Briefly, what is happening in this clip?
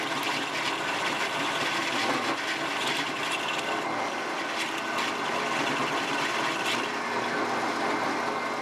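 Drill press running a 1 3/8-inch Forstner bit as it bores into a denim-and-epoxy micarta blank: a steady motor hum under the noise of the cut.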